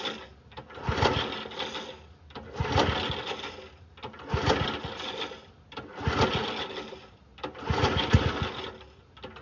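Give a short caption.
Log splitter's small gas engine being pull-started.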